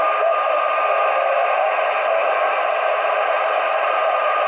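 CB radio on channel 19 AM, heard through its external speaker, giving out steady static hiss, with a few faint traces of the distant station's voice near the start. The far signal is fading into the noise.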